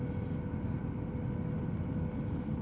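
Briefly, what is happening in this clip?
Jet airliner cabin noise on descent: the steady roar of the engines and rushing air.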